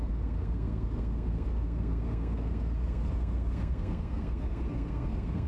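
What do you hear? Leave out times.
Car driving at speed on an open road: steady engine and tyre rumble, heavy in the low end.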